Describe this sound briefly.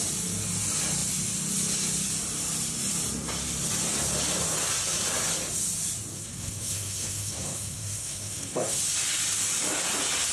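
Loud, steady hiss, broken a few times by sudden brief gaps.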